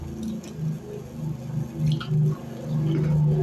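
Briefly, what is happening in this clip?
Plastic biscuit wrappers crinkling and rustling as the packets are handled.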